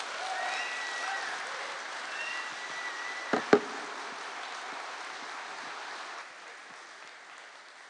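Audience applauding, dying away over the last few seconds. Two sharp knocks about three and a half seconds in are the loudest sounds.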